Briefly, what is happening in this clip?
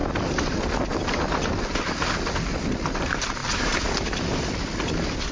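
2022 Specialized Turbo Levo Alloy e-mountain bike riding over a rough trail: wind buffets the microphone with a steady rumble, while the tyres and bike clatter with many small clicks and knocks.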